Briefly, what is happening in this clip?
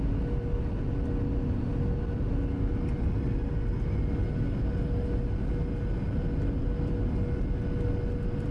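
Airliner cabin noise on final approach, heard from a window seat over the wing: the steady rush of jet engines and airflow with a constant droning hum.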